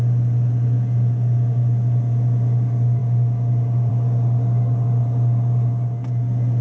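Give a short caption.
Loud, steady low mechanical drone with a faint higher tone above it, unchanging throughout.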